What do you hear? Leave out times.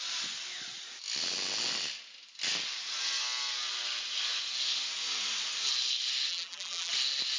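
Corded electric drill running under the trigger as it bores into a uPVC window frame, its pitch rising and falling.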